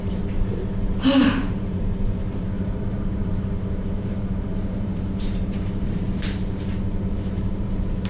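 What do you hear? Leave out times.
Room tone: a steady low electrical hum with a stack of even overtones.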